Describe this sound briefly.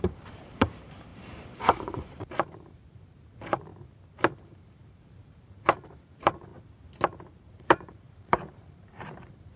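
Chef's knife dicing a tomato on a wooden cutting board.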